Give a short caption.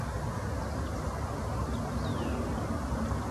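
Steady low rumbling background noise. A few faint, high, falling bird calls come through it.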